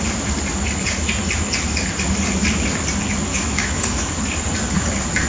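Rabbits chewing and nibbling leafy green stems: rapid, irregular crisp crunching and snipping, over a steady high-pitched whine, with a couple of soft knocks near the end.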